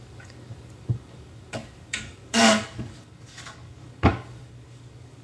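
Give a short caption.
Kitchen cabinet doors and dishes being handled.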